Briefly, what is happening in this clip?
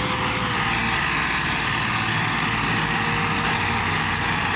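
Two diesel farm tractors hitched in tandem, one an Al-Ghazi, running steadily under heavy load while hauling a loaded sugarcane trolley.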